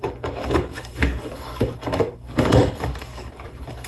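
Handling noise of kit parts being worked by hand: a series of light knocks, clicks and rubbing scrapes, the loudest knock about two and a half seconds in.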